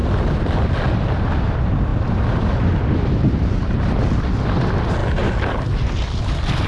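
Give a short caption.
Wind buffeting the microphone of a skier's helmet camera during a fast run, a constant heavy rumble, with the hiss and scrape of skis carving over packed groomed snow rising and falling with the turns.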